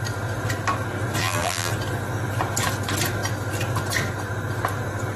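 Cubed raw potatoes pushed by hand off a plate, dropping into a pot of borscht broth with soft, scattered plops and small splashes.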